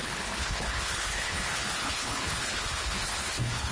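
Chicken pieces sizzling steadily as they brown with onion, garlic and ginger in a large metal pot, while a metal spoon stirs them with a few light clinks against the pot.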